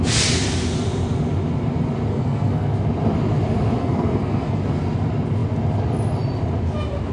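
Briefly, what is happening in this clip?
Cummins ISL9 diesel engine of a NABI 40-foot transit bus running under way, heard from the rear seat with the radiator fan on.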